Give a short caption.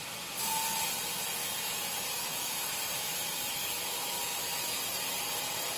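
Sawmill band saw running, a steady mechanical hiss.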